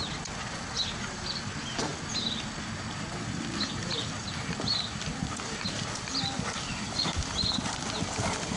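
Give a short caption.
Hoofbeats of a ridden horse moving over a sand arena, a steady run of dull thuds.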